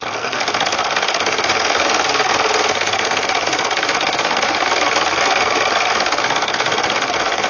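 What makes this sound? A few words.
embroidery machine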